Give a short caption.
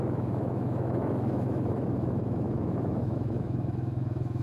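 A vehicle's small engine running steadily while driving, over a continuous rushing noise.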